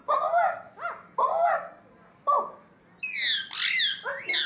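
Indian ringneck parakeet giving about six short, rough calls, its imitation of a dog barking, then three high-pitched screeches near the end.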